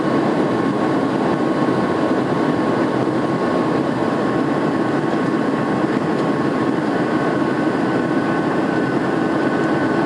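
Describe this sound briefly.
Steady engine and airflow noise inside a jet airliner's cabin as it climbs out after takeoff, with a faint high steady hum above it.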